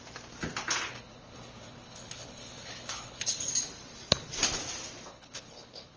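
Scattered light clicks and rustles of parrots moving about on a perch, with one sharper click about two-thirds of the way through.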